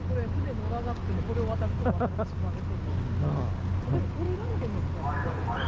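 Steady low drone of a small harbour ferry's engine, with people talking indistinctly over it.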